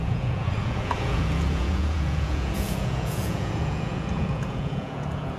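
Ratchet handle clicking in a few short bursts as the stator's screws are driven down on the engine's crankcase, over a steady low rumble of vehicle traffic.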